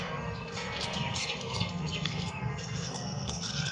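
Small birds chirping, with a few quick falling chirps about a second in, over a steady low outdoor rumble.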